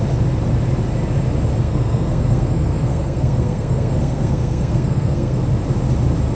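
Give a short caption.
Steady low hum inside a car cabin while the car idles at a standstill.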